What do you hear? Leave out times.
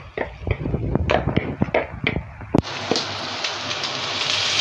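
Chicken pakora patties shallow-frying in olive oil in a pan: a steady sizzle with scattered sharp crackles and pops, and clicks of metal tongs as the patties are turned.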